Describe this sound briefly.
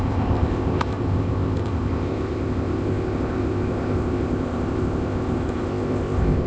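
Class 197 diesel multiple unit's underfloor engine and transmission, heard from inside the carriage as the train pulls away from a station: a steady drone.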